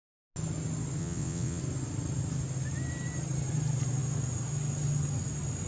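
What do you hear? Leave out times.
Outdoor background noise.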